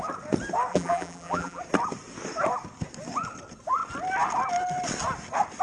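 A team of Alaskan huskies hitched to a dog sled, barking and yipping excitedly: rapid, overlapping short yelps with one longer whine about four and a half seconds in. This is the eager pre-start clamour of sled dogs held on a stay and wanting to run.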